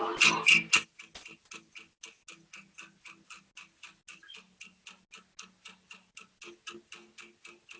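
A man's last words, then faint, steady clock-like ticking, about four ticks a second, over a title sequence.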